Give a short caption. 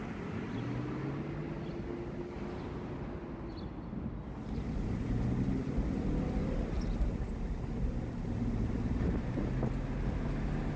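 Nissan 300ZX Twin Turbo's 3.0-litre twin-turbo V6 being driven, its engine note rising in pitch as it accelerates and dropping back between pulls.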